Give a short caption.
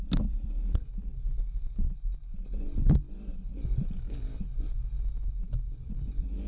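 Enduro dirt bike engine running at low revs on a slow downhill descent of a rough, rocky trail, heard from the rider's own camera on the bike. Sharp knocks from the wheels and suspension hitting rocks and bumps.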